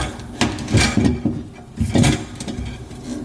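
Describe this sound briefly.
Channel-lock pliers and the metal pop-up drain nut and rod being worked under a bathroom sink: irregular clicks, clinks and knocks of tool on metal parts.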